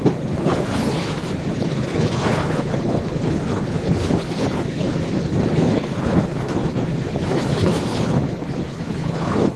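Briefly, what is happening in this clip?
Small motorbike engine running steadily at riding speed, heard from the rider's seat with wind and tyre noise and other motorbikes in traffic around.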